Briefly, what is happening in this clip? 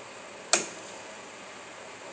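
Sharp metal clicks and clinks of locking pliers being worked against a riding lawn mower's engine parts. The clicks come one at a time.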